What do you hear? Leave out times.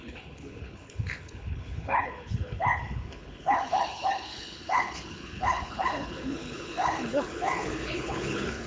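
Street sounds.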